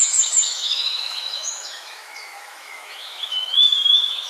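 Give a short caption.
Birds singing.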